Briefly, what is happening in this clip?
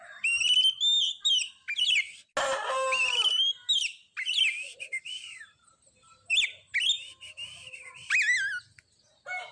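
Caged oriental magpie-robin (kacer) singing without a break: loud, clear whistled phrases one after another with short pauses.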